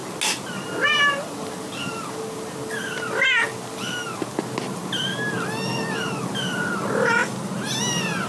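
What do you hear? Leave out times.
Young kittens mewing.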